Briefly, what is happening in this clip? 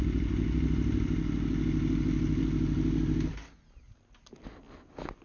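2012 Aprilia Tuono V4 APRC's V4 engine, fitted with an aftermarket Austin Racing exhaust, idling steadily at an even pitch.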